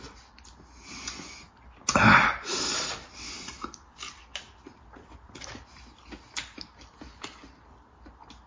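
A man breathing out hard through his mouth, two loud hissing exhales about two seconds in, against the burn of Carolina Reaper–spiced chicken. He then chews another bite, with soft scattered mouth clicks.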